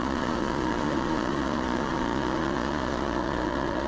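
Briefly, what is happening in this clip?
Wood-Mizer LT40 portable bandsaw mill running steadily under power, its band blade cutting a board off a log.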